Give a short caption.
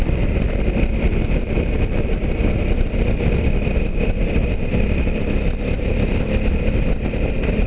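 A motorcycle cruising at a steady speed: its engine running evenly, mixed with wind and road noise.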